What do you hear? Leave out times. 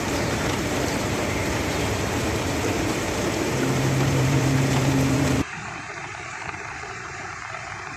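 Heavy rain falling steadily on a flooded street.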